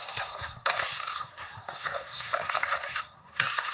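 A utensil stirring and scraping briskly in a pan with quick, irregular clinks, beating eggs into warm melted chocolate, butter and sugar.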